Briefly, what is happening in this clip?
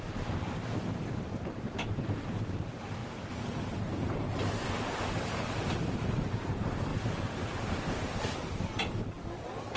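Wind buffeting the microphone over the steady low drone of a passenger boat's engine and the rush of water along the hull as it motors out of the harbour, with a few faint clicks.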